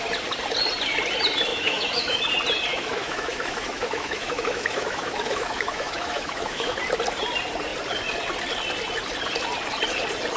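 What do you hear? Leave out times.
Steady rain with water trickling and dripping, and short high chirps now and then throughout.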